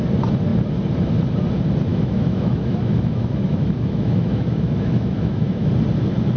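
Cabin noise of a jet airliner in flight, heard from inside at a window seat: a steady low rushing drone that does not change.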